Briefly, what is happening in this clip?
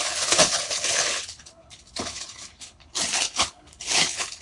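Repeated bursts of rustling and crinkling as jeans and their packing are handled, broken by short pauses, with a few sharp clicks.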